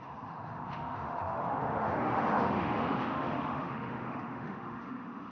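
A vehicle passing by: a rushing engine noise that swells to a peak about two and a half seconds in and then fades away.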